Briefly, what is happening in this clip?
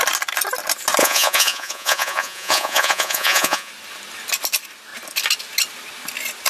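Many irregular sharp clicks and light metallic clinks: screws, circuit boards and the metal chassis of an aircraft navigation receiver being handled and fitted back together.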